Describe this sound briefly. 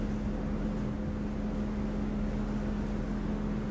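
Cooling fans of a row of LED profile spot fixtures running together: a steady whirring hum with one constant pitch.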